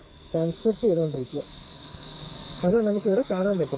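A steady high-pitched insect drone from the roadside forest, with a man talking in two short stretches over it.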